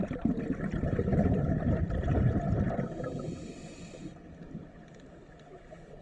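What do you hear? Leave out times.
Scuba breathing through a regulator, heard underwater.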